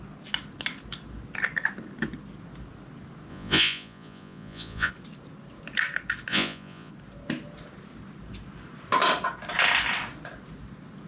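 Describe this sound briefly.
Clear slime being worked by hand, making irregular sticky clicks, pops and squelches.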